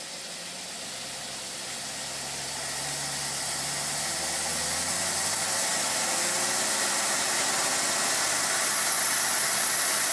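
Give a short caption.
Test engine running on a 1920 Holley single-barrel carburetor, in gear and pulling against a load of about 250 to 300 foot-pounds.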